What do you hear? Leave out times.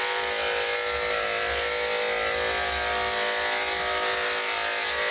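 Electric dog grooming clippers running with a steady hum.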